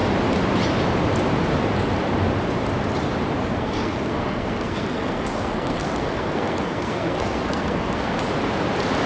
燕子洞, Lüdao Township - In a large cave inside
In a large cave inside
Zoom H2n MS +XY
Taitung County, Taiwan, 31 October, ~09:00